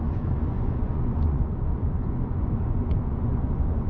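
Steady low rumble of road, tyre and engine noise heard inside an Audi's cabin while cruising at highway speed.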